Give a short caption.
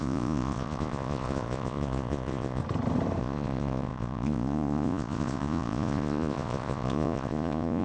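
KTM 300 XC-W two-stroke single-cylinder dirt bike engine being ridden, revving up and dropping back again and again.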